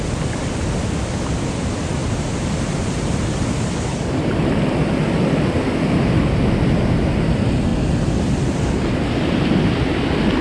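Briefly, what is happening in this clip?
Rushing water from a low dam spillway and the churning river current around a kayak, with wind on the microphone.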